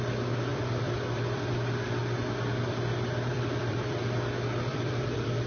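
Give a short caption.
Steady low hum with an even hiss over it, unchanging throughout, with no distinct knocks, calls or other events.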